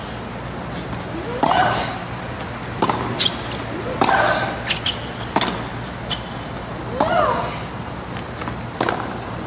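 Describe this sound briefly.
Tennis rally on a hard court.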